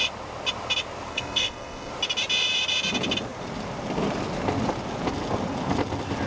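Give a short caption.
Beagle Pup light aircraft landing, heard from the cockpit.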